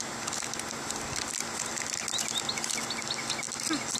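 Thin plastic bottle crinkling and clicking under the fingers as tape is pressed around its cut rim: quick, irregular crackles.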